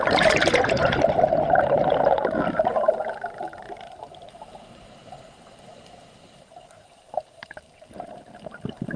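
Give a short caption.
A scuba diver's exhaled breath bubbling out of the regulator underwater.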